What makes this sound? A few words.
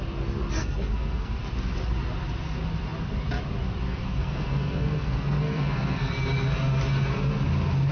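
engine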